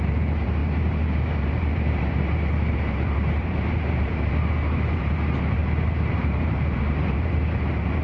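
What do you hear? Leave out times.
Running noise of an N700-series Shinkansen heard inside the passenger cabin: a steady low rumble under a broad rushing sound.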